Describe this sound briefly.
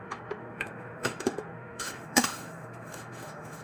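Metal ladle mashing cooked rice and toor dal in a pressure cooker: soft squishing with irregular clinks and scrapes of the ladle against the pot.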